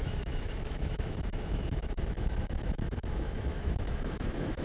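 Wind buffeting the microphone of a moving scooter, mixed with road and engine noise: a loud, steady low rush with constant flutter.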